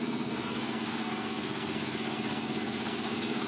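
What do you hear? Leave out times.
Vertical band sawmill running with a loud, steady drone while pine logs and boards are fed through the blade; the pitch wavers slightly.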